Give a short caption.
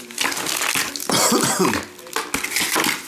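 Foil trading-card pack wrappers crinkling and rustling as packs are handled and torn open, in irregular bursts.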